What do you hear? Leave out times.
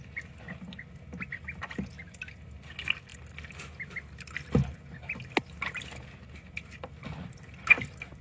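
Ducklings peeping over and over with short high calls while paddling and splashing in shallow water in a plastic tub, with drips and a few louder splashes.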